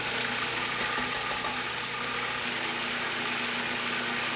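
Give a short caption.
Cuisinart food processor motor running steadily, blending pesto.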